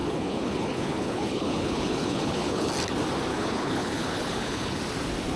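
Ocean surf washing up the beach, a steady rushing wash, with wind buffeting the microphone. A short faint click comes about two and a half seconds in.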